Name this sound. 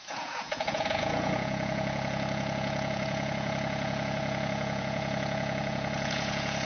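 tractor engine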